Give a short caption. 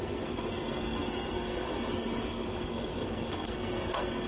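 Steady electrical hum of a running 946C 850 W SMD hot plate, a few constant tones over a low hiss.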